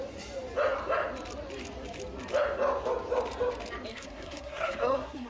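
Dogs barking and yipping in short repeated bursts, with people talking in the background.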